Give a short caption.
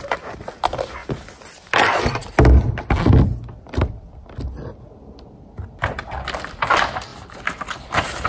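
Desk-top handling of a quilted laptop sleeve and loose printed sheets: repeated rustling and paper shuffling.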